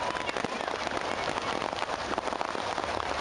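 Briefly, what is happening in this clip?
Fireworks crackling, a dense, unbroken rain of small rapid pops, with people talking underneath.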